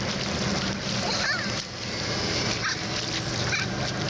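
Children's bare feet splashing and slapping through a shallow rainwater puddle on pavement, a run of short irregular splashes, with brief high children's calls now and then.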